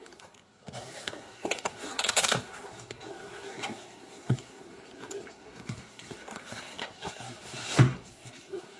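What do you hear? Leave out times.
Handling noise from a Sony HVL-F42AM camera flash being turned over in the hands.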